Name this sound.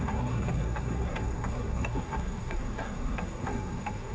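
turn signal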